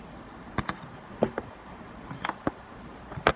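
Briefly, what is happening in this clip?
Ceiling fans running with a steady airy whoosh.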